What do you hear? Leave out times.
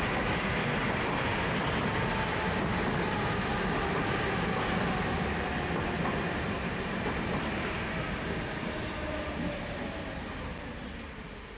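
A Hamburg Hochbahn DT 2 U-Bahn train pulls into the station, getting steadily louder, with a couple of sharp wheel clacks on the track. A whine falls in pitch as it brakes to a stop.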